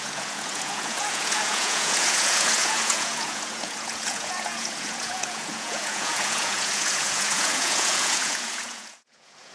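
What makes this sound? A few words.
sea waves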